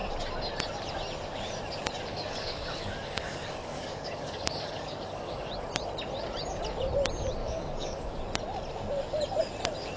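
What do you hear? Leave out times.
A dense, steady chorus of wild birds calling in the bush, many short chirps and calls overlapping throughout.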